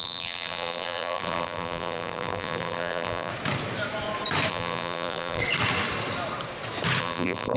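Live basketball play in a gym: a basketball bouncing on the hardwood floor, heard as a few separate thumps over the hall's background noise, with a few short high squeaks.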